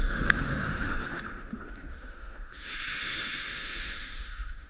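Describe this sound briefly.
Scuba diver breathing through a regulator, heard underwater.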